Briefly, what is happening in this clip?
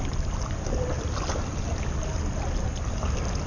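Calm sea water lapping and washing against shore rocks in a steady, low wash.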